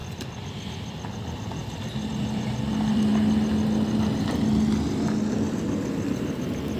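A motor vehicle passing by: a low, steady engine hum swells over a few seconds, is loudest around the middle, then slowly fades.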